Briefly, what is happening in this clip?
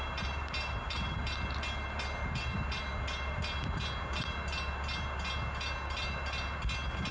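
Diesel freight train approaching in the distance: a steady low rumble under the fast, even ringing of a grade-crossing bell.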